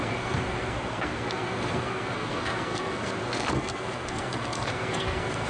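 Steady hum of an idling police SUV, with a faint steady whine and a few light clicks and taps, the sharpest about three and a half seconds in.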